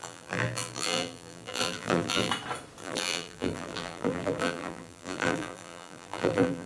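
Plastic ceiling-fan receiver box and its wires being pushed and fiddled up into the ceiling mount by hand: irregular plastic clicks, knocks and rustles.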